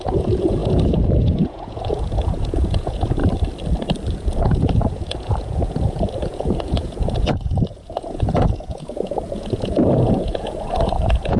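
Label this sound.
ocean water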